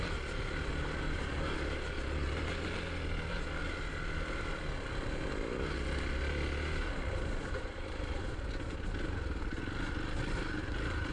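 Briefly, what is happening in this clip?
Hero Xpulse 200 4V motorcycle's single-cylinder engine running under way off-road. The engine pitch rises and falls with the throttle, over clatter and scraping from the rough trail.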